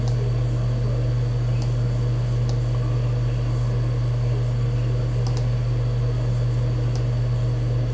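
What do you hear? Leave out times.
Steady low hum with a faint high whine, the loudest thing throughout, with a few scattered faint clicks of a computer mouse.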